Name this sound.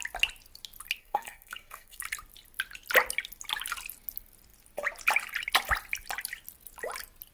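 pond water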